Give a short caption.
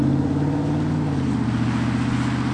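Ford F-150 Lightning's V8 engine under way.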